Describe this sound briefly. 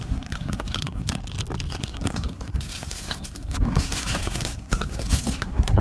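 Cardboard shipping box being opened and handled, with plastic air-cushion pillows and plastic bags rustling and crinkling among irregular knocks and bumps.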